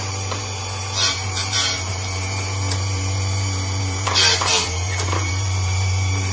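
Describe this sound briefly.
Chicago Electric electric chain sharpener's motor humming steadily while its grinding wheel is brought down onto chainsaw chain teeth. Each grind is a short rasping burst.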